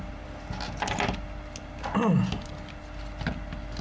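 Small clicks and taps of fingers handling an opened iPhone X's parts and pressing its flex connectors, with a cluster of clicks about a second in and a short squeak falling in pitch about two seconds in.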